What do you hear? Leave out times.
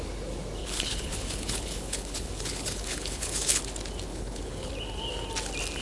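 Outdoor ambience over a steady low hum, with faint bird calls.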